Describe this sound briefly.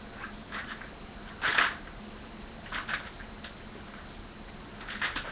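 Bearded collie puppies moving about on a wooden floor and mat: scattered short scuffles and knocks.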